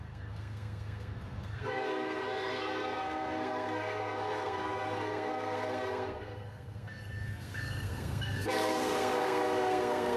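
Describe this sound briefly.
Air horn of a Union Pacific SD70ACe diesel locomotive sounding four long blasts as it approaches, the last and loudest as the locomotives pass. A low rumble from the locomotives and train runs underneath.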